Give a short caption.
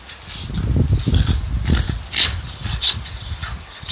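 Two Jack Russell terriers play-fighting.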